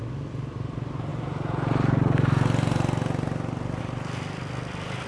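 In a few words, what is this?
vehicle engine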